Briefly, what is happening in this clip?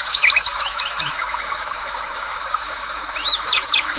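Birds chirping and trilling in short, scattered calls over a steady hiss.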